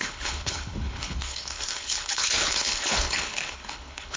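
Foil trading-card pack crinkling and tearing as it is ripped open by hand, in irregular crackles, loudest about two and a half to three seconds in.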